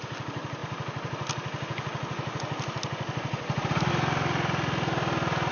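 Motorcycle engine running at low road speed, a steady low pulsing exhaust beat that grows a little louder from about three and a half seconds in.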